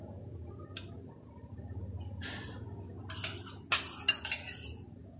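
A metal spoon clinking against glass and dishware: a light tap about half a second in, then a quick cluster of clinks near the middle, two of them sharpest, over a steady low hum.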